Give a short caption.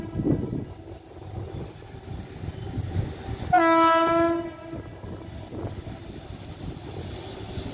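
Horn of an approaching express train: two long steady blasts back to back.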